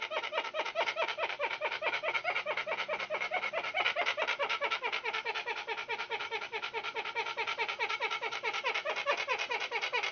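Hornbill calling in a rapid, unbroken string of short rising notes, several a second, that gets a little faster partway through.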